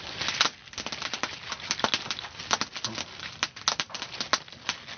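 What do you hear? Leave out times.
Thin plastic bag crinkling and rustling as it is handled and its contents are tipped into a mortar.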